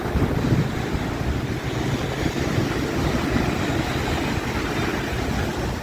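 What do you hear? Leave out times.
Sea surf washing and breaking over concrete breakwater blocks, a steady rush of water, with wind rumbling on the microphone.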